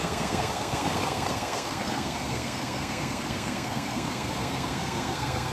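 Audi car engine running steadily at idle, heard from inside the cabin with the air conditioning on: an even hum that neither rises nor falls.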